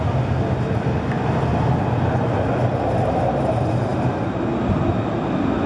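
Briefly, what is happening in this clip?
Alstom Citadis 403 tram passing close by, rolling along the street track with a steady rumble and low hum.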